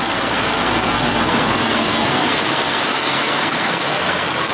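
Small garden-pond waterfall: water running steadily over stepped stone ledges and splashing into the pond.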